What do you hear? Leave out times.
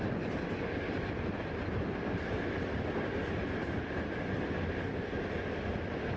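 Passenger train coaches running at speed, heard through an open window: a steady rumble and rush of steel wheels on the rails, with a few clacks from rail joints and a steady high whine.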